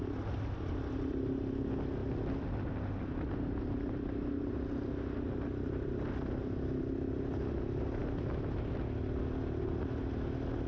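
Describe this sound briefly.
Yamaha Raptor 350 quad bike's single-cylinder four-stroke engine running steadily while riding along the road. Its note breaks and shifts briefly a few times, over a steady low rumble.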